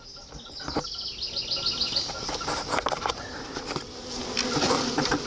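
Honey bees buzzing steadily inside a cell starter box packed with shaken-in nurse bees, with a few brief clicks.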